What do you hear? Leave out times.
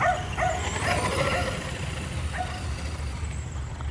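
Kerry Blue Terriers barking in short excited bursts.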